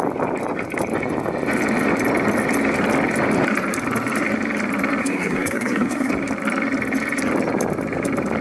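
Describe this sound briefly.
Bicycle riding along a concrete sidewalk, heard from a camera mounted on the bike.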